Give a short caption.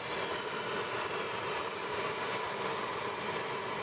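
Twin Williams FJ44 turbofan engines of a Cessna Citation CJ1 business jet running at low power on the ground, a steady jet whine and hiss. In the latter part several high whining tones slide down in pitch as the sound slowly eases off.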